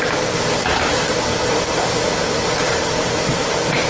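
Hard plastic lid being pressed onto a Vitamix blender jar: one sharp clack about a second in and a couple of light clicks near the end, over a faint steady low hum. The blender motor is not running.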